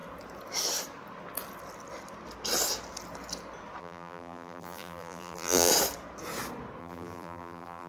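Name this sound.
noodle slurping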